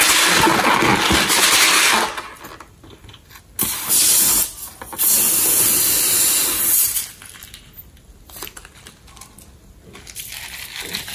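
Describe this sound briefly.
Glitter and sequins poured and shaken from packets onto slime.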